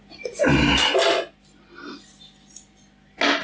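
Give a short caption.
Irregular clinks, taps and rustles of hands working inside a glass jar, pressing a plant into the substrate of a tarantula enclosure.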